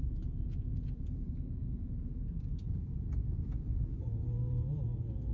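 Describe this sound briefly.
Car driving in slow traffic, heard from inside the cabin: a steady low rumble of engine and road noise, with voices talking over it at times.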